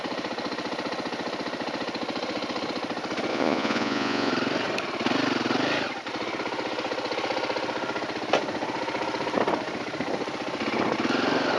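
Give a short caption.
Enduro dirt bike engine ticking over.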